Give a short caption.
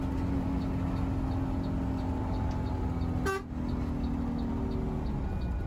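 Intercity bus interior on the move.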